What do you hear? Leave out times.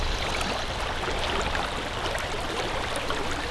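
River current running steadily over a shallow riffle.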